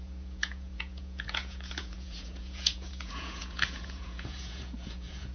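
Paper being folded by hand: faint rustling with a few small sharp clicks and crinkles as the sheet is moved and creased flat. A low steady hum sits underneath.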